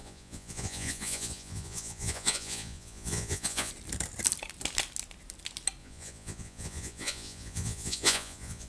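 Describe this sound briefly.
Dry, hard soap being cut with a blade: repeated crisp, crunchy cutting strokes full of crackling and sharp little cracks, coming unevenly with short pauses.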